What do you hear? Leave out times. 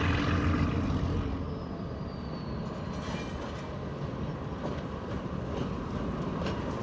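NSW 48 class diesel-electric locomotives running in multiple and working hard as they pass close by, their engines throbbing under load, with wheels clicking over the rail joints.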